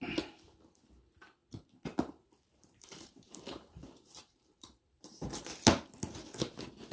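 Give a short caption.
Folding pocket knife slicing through duct tape and cardboard on a parcel box, in irregular scratchy cutting strokes with tearing of cardboard.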